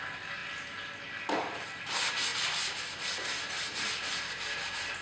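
A sharp click, then a rag or paper towel wiped briskly over the plastic engine shroud of a lawn tractor, quick repeated rubbing strokes.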